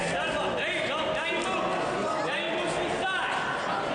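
Ringside spectators at a boxing bout: several overlapping voices calling out over general crowd chatter.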